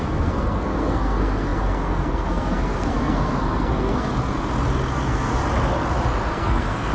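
Steady wind rush on the microphone and tyre rumble from riding a QuickVolt 8 electric kick scooter along a street.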